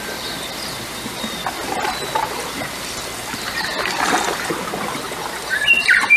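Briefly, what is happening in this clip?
Canoe paddles dipping and pulling through calm lake water in soft, uneven swells.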